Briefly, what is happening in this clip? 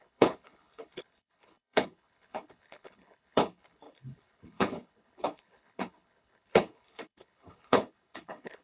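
Hockey stick blade knocking a ball during a stickhandling drill.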